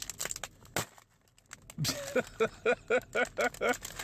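Crinkling plastic snack bag squeezed until it bursts with a sharp pop about a second in, the bag puffed up with air after freezing. A man laughs in rhythmic bursts through the second half.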